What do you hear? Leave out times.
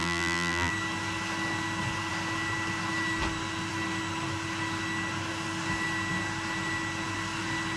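1988 Numatic Henry HVR200 cylinder vacuum cleaner running steadily, its motor giving an even, high whine over a constant rush of suction air.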